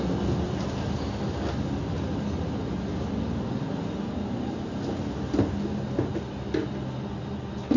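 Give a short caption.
Hard plastic parts of a water purifier cabinet being handled and fitted together.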